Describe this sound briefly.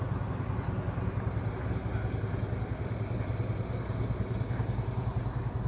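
Steady low engine drone from a vehicle moving slowly.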